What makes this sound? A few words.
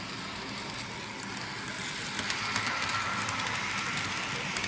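toy train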